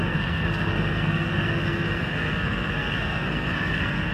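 Overhead automatic cubicle-bedding machine running as it travels along the shed and drops bedding into the cubicles: a steady mechanical hum with a high, even whine over it.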